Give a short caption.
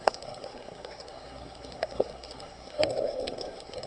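Underwater sound picked up by a snorkeler's camera.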